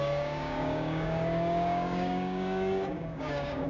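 Ferrari F430's flat-plane V8 through a straight-piped exhaust, heard from inside the cabin under hard acceleration. The engine note climbs steadily for about three seconds, then falls at an upshift.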